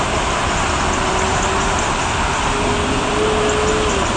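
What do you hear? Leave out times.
Steady outdoor background at the water's edge.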